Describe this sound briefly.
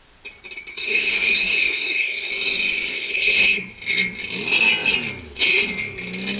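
Sea-Doo personal watercraft engine run briefly while the craft sits out of the water on its trailer, revving up and down several times.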